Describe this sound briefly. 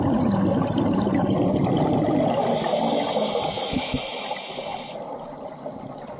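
Scuba diver breathing through a regulator underwater.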